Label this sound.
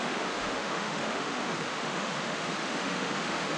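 river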